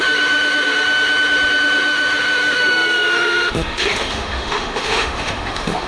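Handheld butane torch flame hissing with a steady whistle as it lights charcoal in a metal chimney starter; the sound stops abruptly a little before the halfway point. After that come scattered clinks and knocks of the starter and charcoal being handled.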